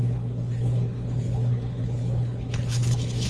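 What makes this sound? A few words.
plastic bag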